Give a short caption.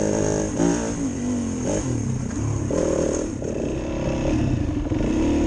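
Single-cylinder dirt bike engine running hard along a trail, its note rising and falling with the throttle and dropping briefly many times as the throttle is rolled off and picked up again.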